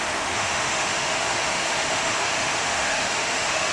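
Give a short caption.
Steady rush of air and fan noise in a Boeing 757-200 cockpit, from the cockpit air-conditioning and cooling fans running.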